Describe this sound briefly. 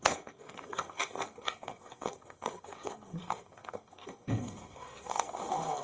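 Rapid, irregular clicks and taps of a hand handling a plastic toy dump truck.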